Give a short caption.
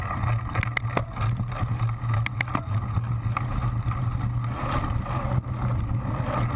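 Cyclocross bike ridden fast over rough dirt and sand: a steady rumble of wind on the microphone and tyres on the ground, with many small knocks and rattles from the bike's jolts.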